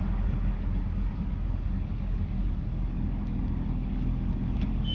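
Auto-rickshaw's small engine running steadily under way, heard from inside the open cabin, with road and traffic noise around it. A brief high beep sounds near the end.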